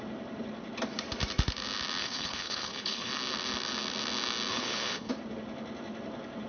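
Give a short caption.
Wire-feed MIG welder arc crackling in two bursts as sheet-metal inner structure is stitch-welded.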